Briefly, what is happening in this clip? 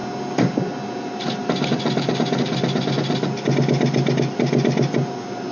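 Seeburg Model K player piano note stack's pneumatics firing under vacuum in rapid, even repetition, a fast clatter of valves and striker pneumatics. It comes in two long runs.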